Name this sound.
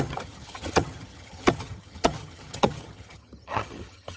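knocking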